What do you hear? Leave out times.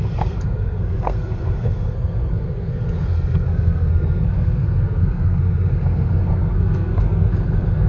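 Road noise inside a moving car: a steady low rumble of tyres and engine.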